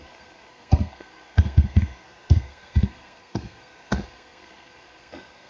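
Computer keyboard keystrokes: about eight short, uneven taps over three seconds as a word is typed, and one faint tap near the end.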